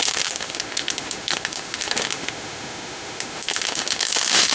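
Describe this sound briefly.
Thin clear plastic bags around plastic model-kit runners crinkling as they are handled and turned over, in irregular bursts with short pauses.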